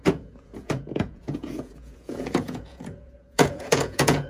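Plastic storage bin handled on a wire shelf: its snap-on lid taken off and the brass gas fittings inside shifting, a series of knocks and clacks, the loudest just after the start and a cluster near the end.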